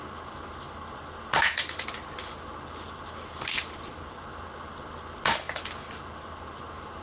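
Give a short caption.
Tokyo Marui SAA .45 Artillery gas airsoft revolver test-fired through a chronograph.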